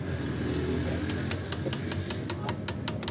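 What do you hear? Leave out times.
Steady low rumble of a motor vehicle engine running.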